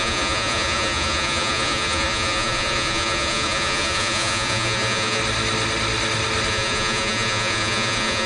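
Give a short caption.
Bench oil lubricity tester running: its electric motor spins a steel wheel through a bath of motor oil while a bearing is pressed against the wheel under load, giving a steady mechanical running hum with metal rubbing on oiled metal.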